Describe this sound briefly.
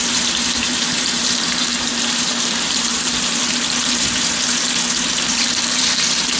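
Floured chunks of burbot deep-frying in hot oil in a cast-iron skillet.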